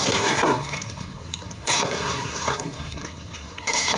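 A wooden spatula stirs chicken curry being fried in a thick masala in an aluminium pot, making wet, squelching sounds. It knocks against the pot a few times, sharply at about 2 and 4 seconds in.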